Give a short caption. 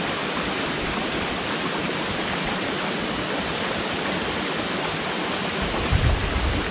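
Steady rushing hiss of shallow water running across a gravel forest track.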